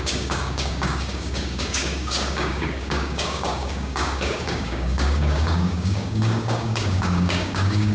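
Shadowboxing: a quick, uneven run of short, sharp sounds, several a second, from the boxer's punches and footwork, over a low hum.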